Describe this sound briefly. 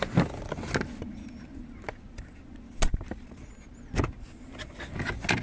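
Hand work on car interior parts: irregular clicks, knocks, scraping and plastic squeaks.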